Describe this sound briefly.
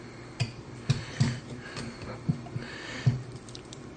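Scattered light metallic clicks and taps of an Allen key and small screws being worked into the clamp of a Hapstone RS knife sharpener.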